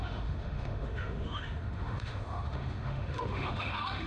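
Slowpitch softball bat hitting the ball: a single sharp crack about two seconds in, followed a little over a second later by a fainter knock, with players' voices and shouts around it over a steady low rumble.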